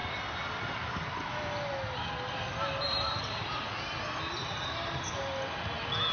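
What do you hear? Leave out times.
Busy indoor volleyball hall din: many voices calling and chattering, ball hits, and short high squeaks, typical of sneakers on the sport court floor, repeating throughout.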